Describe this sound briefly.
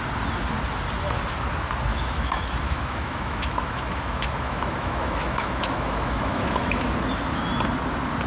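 Tennis ball hit with a racket during a baseline rally on a hard court.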